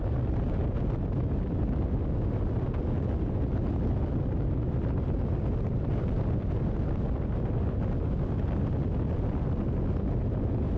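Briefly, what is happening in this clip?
Steady wind rushing over the microphone of a vehicle driving along a paved highway, with low road and engine noise underneath.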